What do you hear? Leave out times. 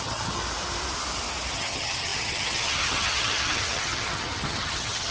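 Park fountain's water jets splashing steadily into its pool, an even rushing of water.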